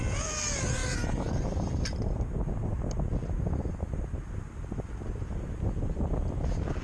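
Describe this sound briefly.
Wind buffeting the microphone in a steady low rumble.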